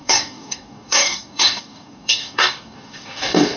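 A metal spoon scraping and knocking against a stainless steel frying pan as its contents are tipped out into a ceramic dish: a string of about eight sharp clinks, the heaviest knocks near the end.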